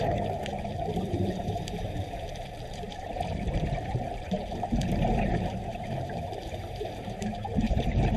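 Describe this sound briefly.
Underwater sound of a scuba diver's breathing.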